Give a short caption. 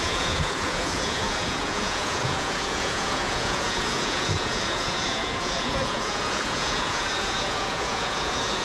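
Steady rush of water running down into the slide's enclosed tube, with a few soft thumps.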